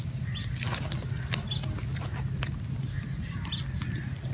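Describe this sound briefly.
Singed feathers and skin being scraped and pulled off a fire-scorched chicken carcass by hand, giving scattered short crackles and rasps over a steady low rumble, with a few faint short chirps in the background.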